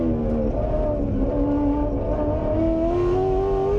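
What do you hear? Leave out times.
Aston Martin Vantage rally car's engine heard from inside the cockpit, driven hard, its note climbing and falling over and over with throttle and gear changes.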